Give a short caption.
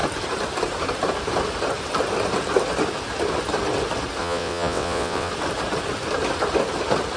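Steady rain falling on a lake and the willows and grass around it: an even hiss with a dense patter of many small drops.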